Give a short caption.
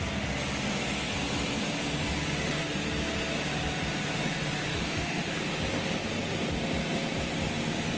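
Cessna 172 Skyhawk's single piston engine and propeller running steadily, heard from inside the cabin with a constant rush of air noise.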